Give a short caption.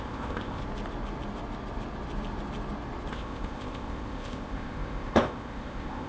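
Steady hum of commercial kitchen ventilation.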